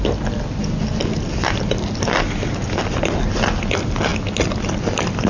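Close-miked chewing of a mouthful of sushi roll, with soft wet clicks of the mouth coming at irregular intervals.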